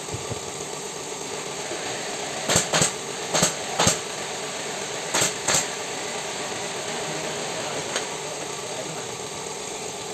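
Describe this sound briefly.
Pneumatic staple gun firing sharp shots in quick clusters of two to four, about twenty in all, fixing upholstery fabric onto a sofa seat cushion, over a steady mechanical hum.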